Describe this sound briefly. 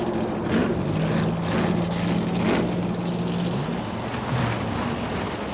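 Car engines running and revving.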